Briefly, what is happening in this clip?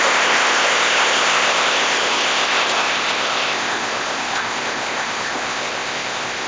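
Floodwater rushing along a street, a steady rush of water.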